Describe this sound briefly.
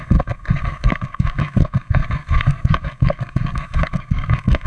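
Quick, regular thumps of footsteps and camera jostling as a camera is carried along a path on foot, with a faint steady whine underneath.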